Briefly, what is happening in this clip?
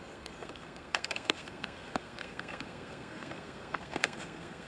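Hand auger boring into a log: the spiral bit crunches through the wood with irregular sharp clicks and cracks over a steady background hiss.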